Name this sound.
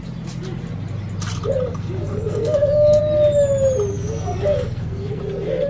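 dove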